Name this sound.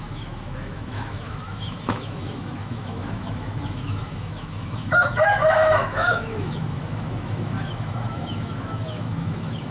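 rooster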